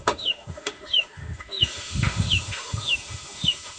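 A chick peeping: short high peeps that fall in pitch, repeated about every half second, over low knocks.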